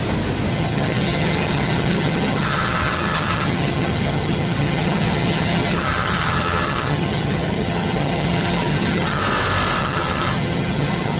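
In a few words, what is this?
sewing machine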